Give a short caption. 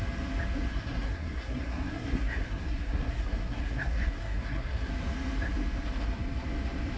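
Creality K1C 3D printer running a high-speed print: a steady mechanical hum and low rumble from its motors and fans.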